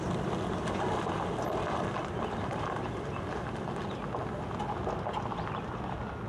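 Freight train rolling past: steel wheels clicking and knocking over rail joints, over a steady rumble of the passing cars.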